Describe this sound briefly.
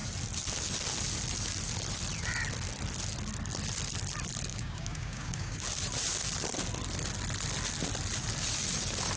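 Outdoor ambience in a buffalo yard: a steady low rumble with scattered faint clicks and a few faint bird calls.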